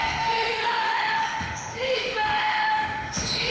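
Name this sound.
basketball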